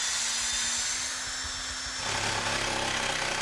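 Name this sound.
reciprocating saw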